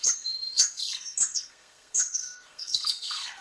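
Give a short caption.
Golden lion tamarins calling: a rapid string of high, sharp chirps and squeaks.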